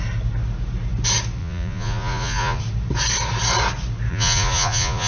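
Thick felt-tip permanent marker drawing on paper: a series of short rubbing strokes, some with a faint squeak, as large letters are written.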